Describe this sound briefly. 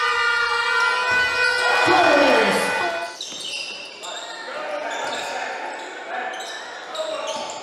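Live basketball game sound in a gym: the ball bouncing on the court, with voices carrying through the hall.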